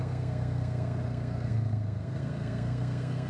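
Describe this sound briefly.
Polaris Ranger side-by-side's engine running under changing throttle, its pitch rising and falling several times as it drives.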